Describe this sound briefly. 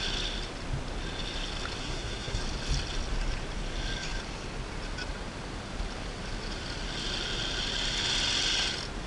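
RC scale crawler's electric drive motor and gearbox whining under load on a steep rocky climb.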